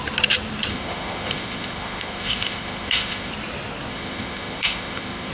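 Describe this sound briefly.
Clicks from a trail camera being handled and reset on a tree.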